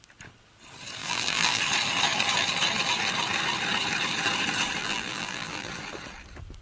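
Hand ice auger fitted with freshly changed blades cutting into lake ice: an even, scratchy crunching scrape that starts about a second in and fades away near the end.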